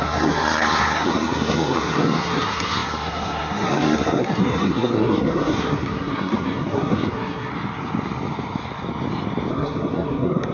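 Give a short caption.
Turbine engine of a radio-controlled Black Horse Viperjet model jet in flight.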